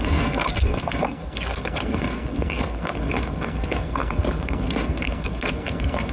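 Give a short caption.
Close-miked mouth sounds of biting into and chewing a soft Hello Kitty-shaped marshmallow on a stick: a steady run of many small wet clicks.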